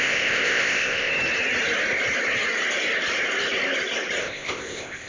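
Large audience applauding steadily, dying down about four and a half seconds in.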